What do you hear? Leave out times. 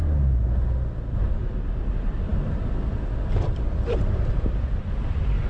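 Car driving slowly over snow-packed streets: a steady low engine and road rumble, the engine note rising and falling a few times. A few brief knocks stand out along the way.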